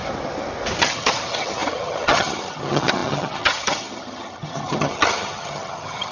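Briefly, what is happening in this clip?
Skateboard wheels rolling on smooth ground, broken by repeated sharp clacks of the board: tail pops and landings of flip tricks, with grinds and slides against ledges.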